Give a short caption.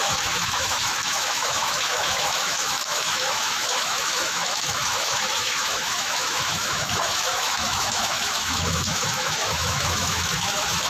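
Heavy rain falling steadily on wet ground and standing water, an even, dense hiss of drops.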